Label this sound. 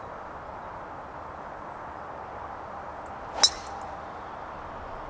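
golf driver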